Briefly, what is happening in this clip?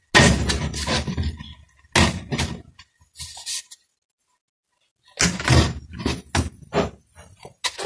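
Electric drill boring a hole through the wall of a 125 mm PVC pipe.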